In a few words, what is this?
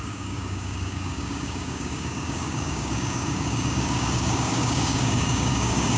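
freight train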